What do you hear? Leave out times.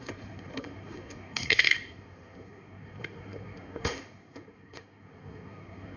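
Small clicks and knocks from a screwdriver and the plastic lamp cover of an Epson EB-W01 projector as the cover screw is undone and the cover lifted off.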